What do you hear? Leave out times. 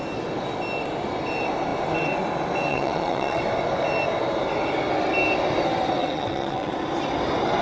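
Reversing beeper of a radio-controlled Mercedes Actros truck.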